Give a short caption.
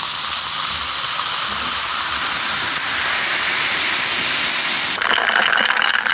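A Coca-Cola can cracked open with a sharp click.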